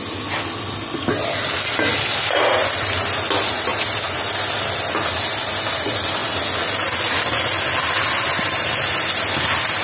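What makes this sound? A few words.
frying pan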